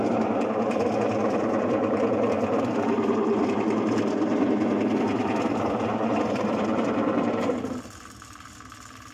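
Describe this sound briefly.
Maytag Insignia top-loading washer agitating with an empty tub, its motor and transmission running steadily.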